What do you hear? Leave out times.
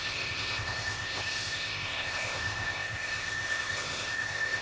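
Twin General Electric J79 turbojets of an F-4E Phantom running at taxi power as the jet rolls past: a steady high whine over a low rumble.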